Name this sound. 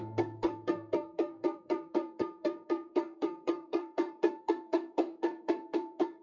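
cowbell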